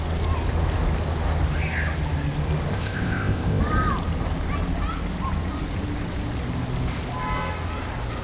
Marietta Square, S Park Square NE, Marietta, GA, USA - Center Of Marietta Square
A recording done at a small park in the middle of Marietta Square. People were out and about due to the sunshine and unseasonably warm weather, and a group of people were in the center of the park for some kind of gathering. There's a fountain at the very center of the park, and the entire area is surrounded by roads. There's also a children's play area to the right of the recorder. Multiple people walked by and inspected my recording rig, but thankfully nobody disturbed it or asked me what it was while it was on. Recorded with a Tascam dr-100mkiii and a windmuff.